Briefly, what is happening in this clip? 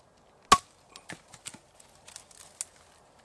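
Hatchet chopping thin branches against a wooden block.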